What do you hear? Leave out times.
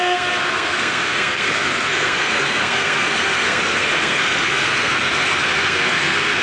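Steady roar of street traffic.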